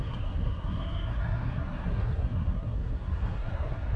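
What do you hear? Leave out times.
Steady wind rumble on the microphone and road noise from moving along the route.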